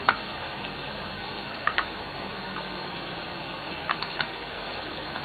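Civet feeding at dinner leftovers: faint sharp clicks, mostly in quick pairs, every couple of seconds over a low hiss.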